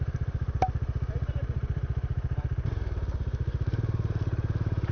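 Motorcycle engine running with a steady, even throb, with one sharp click about a second in; about three seconds in the engine note changes as the bike pulls away along the dirt track.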